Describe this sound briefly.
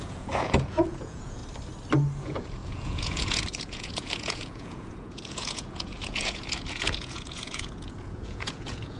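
A car's hood latch clacks sharply a few times, with a short metallic ring, as the hood is released and raised.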